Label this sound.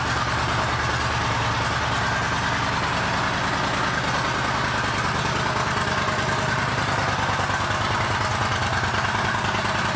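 motorcycle engine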